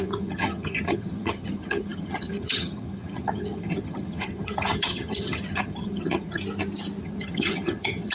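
Someone eating a dressed lettuce salad: faint crisp crunches and scattered light clicks of a fork in the salad and against the ceramic plate, over a faint steady low hum.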